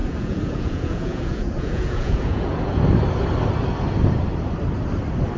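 Wind buffeting the microphone outdoors: a low, uneven rumble that swells about halfway through.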